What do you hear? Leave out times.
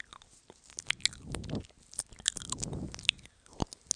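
Wet mouth sounds made right against a wired earbud used as a microphone: rapid, irregular lip smacks and tongue clicks, with a few softer, lower rushes of air in between.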